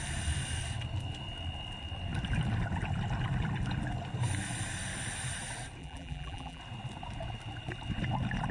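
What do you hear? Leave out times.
Scuba diver breathing through a regulator underwater.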